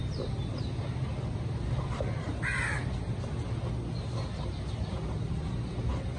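A single harsh bird call about three seconds in, over a steady low background rumble, with a few faint high chirps near the start.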